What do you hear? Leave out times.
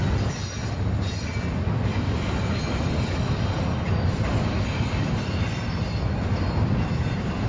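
Double-stack intermodal freight train's well cars rolling past, with a steady rumble and rattle of steel wheels on the rails.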